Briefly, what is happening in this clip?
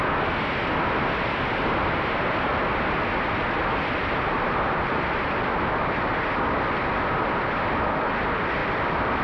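Ritewing Mini Drak flying wing's electric motor and pusher propeller running steadily in flight. Heard through the onboard camera, buried in heavy wind rush on the microphone, with a faint steady hum.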